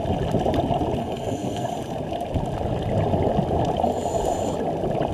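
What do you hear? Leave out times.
Scuba breathing underwater through a regulator.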